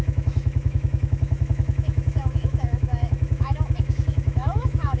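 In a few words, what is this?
engine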